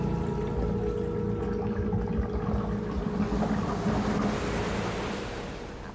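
Toilet flushing: water rushing and swirling in the bowl over a steady hum, fading out near the end.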